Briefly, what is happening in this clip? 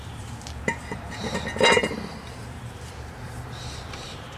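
Scattered sharp metal clicks and clinks from hand work on the rear parking brake of a 2002 Chevy TrailBlazer: the rotor is handled and the shoe adjuster is worked with a screwdriver, because the shoes are still too loose.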